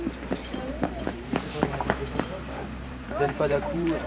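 A horse's hoofbeats on a sand arena: a run of short, irregular knocks, about four a second, over the first two and a half seconds.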